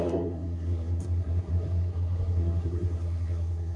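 The multi-note horn of a passing diesel freight locomotive cuts off about half a second in, leaving the steady low rumble of the locomotive and loaded coal hoppers rolling past close by.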